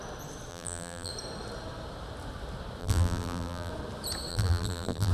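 A basketball bounced on a hardwood gym floor by a free-throw shooter dribbling before the shot: three thuds in the second half, the last two about half a second apart. Short high sneaker squeaks are scattered across the court.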